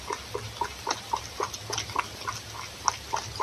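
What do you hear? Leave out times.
A fox eating egg from a plate.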